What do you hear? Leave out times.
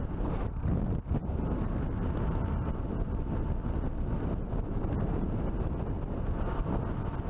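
Heavy, steady wind noise on the microphone at road speed, with the single-cylinder engine of a 2005 Suzuki DR650 dual-sport motorcycle running underneath.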